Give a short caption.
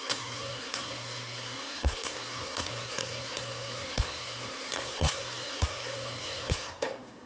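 Wire-feed (MIG) welder arc, welding a nut onto a broken exhaust stud.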